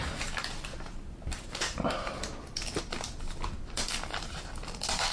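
Small packaging wrapper crinkling and tearing as a tiny toy accessory is unwrapped by hand, with a louder stretch of crackling near the end.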